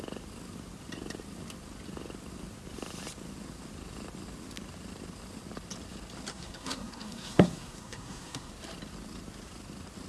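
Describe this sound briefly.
Domestic cat purring faintly and steadily.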